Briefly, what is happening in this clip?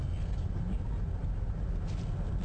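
Steady low rumble of a car on the move, heard from inside the cabin, with faint voices in the car.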